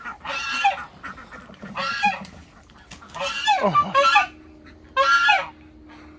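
Domestic geese honking: a run of loud, nasal honks a second or two apart, with two calls overlapping near the middle.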